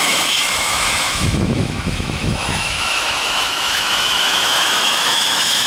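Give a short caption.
Pratt & Whitney TF33 (JT3D) turbofans of a Boeing 707-based VC-137C whining loudly as the jet taxis.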